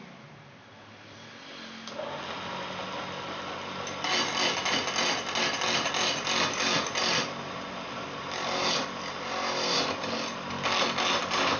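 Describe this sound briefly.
Sharp hammer strikes on wood.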